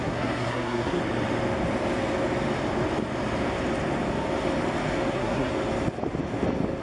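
Steady wind noise on the microphone over choppy harbour water, with a faint steady hum from a large container ship passing close by; the wind gusts roughly about two-thirds of the way through.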